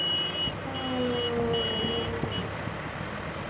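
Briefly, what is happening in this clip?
Escorts backhoe loader's diesel engine running as it works its loader bucket, under a loud continuous high-pitched whine.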